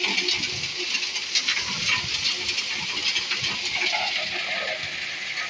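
Wet gravel and stones pouring off the discharge chute of a trommel screen onto a pile: a steady rushing hiss with many small rattles and knocks of falling stones.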